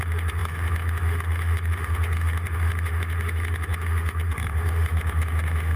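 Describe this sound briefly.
Steady low drone of a road vehicle travelling at a constant pace, heard from a camera mounted on it, with wind rushing over the microphone.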